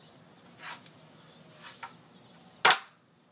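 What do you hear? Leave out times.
Scattered taps and knocks of pens being handled on a wooden board.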